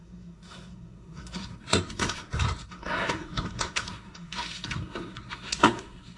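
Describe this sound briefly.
Small objects being handled on a wooden worktable: a clear plastic jar and its lid, and sculpting tools picked up and set down. Scattered light clicks, knocks and short scrapes.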